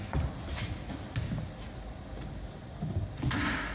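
Wooden knocks and clunks from handling a small organ's wooden case and a long wooden pole: a few light taps in the first second and a half, then one louder clunk near the end.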